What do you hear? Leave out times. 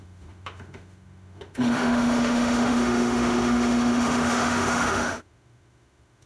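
Two plastic knocks as the lid is fitted onto a Vitamix blender's container.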